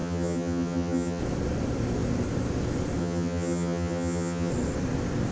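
Steady outdoor background noise: a low, uneven rumble with an even hiss over it.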